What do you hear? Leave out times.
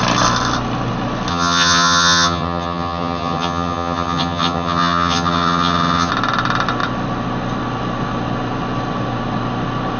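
Microwave oven running with a steady hum while the electron gun from a CRT arcs inside it: sharp snapping clicks scattered throughout.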